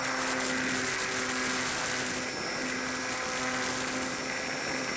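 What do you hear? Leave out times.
A Zagi flying wing's motor and propeller, heard from an onboard microphone.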